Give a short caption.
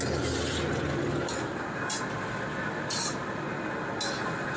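Duck and vegetables cooking in a wok: a steady sizzling hum, with the metal spatula scraping and clinking against the wok now and then.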